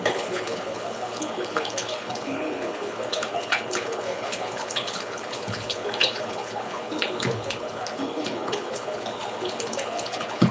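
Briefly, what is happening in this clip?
Soft, wet stirring and squelching of a thick cream-cheese mixture in a plastic bowl as gelatin-milk is folded in.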